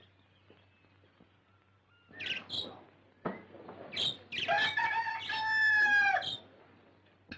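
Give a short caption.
Caged birds in a bird shop chirping faintly, a couple of short squawks.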